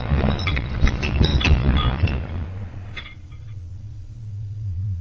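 A low, steady humming drone. For about the first three seconds it is overlaid with a dense clatter of glassy clinks and chime-like strikes, then the drone continues alone.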